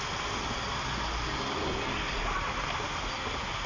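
Car cabin noise while driving slowly on a wet city street: a steady low engine rumble under an even hiss of tyres on wet asphalt.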